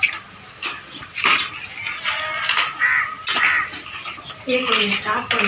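Potatoes being scrubbed by hand in a plastic bowl of water, with handling noise and a few knocks against the bowls. About three seconds in, a sharp clink rings off the steel bowl as a washed potato is put into it.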